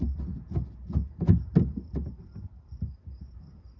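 Screwdriver backing a Torx screw out of a plastic trim panel: a run of irregular sharp clicks for the first two seconds or so, then quieter. A faint steady high-pitched tone runs behind it.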